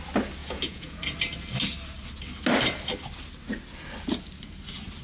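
Irregular metallic clicks and clinks of a wiper arm retaining nut and hand tools being fitted onto the wiper spindle, with one sharper knock about halfway through.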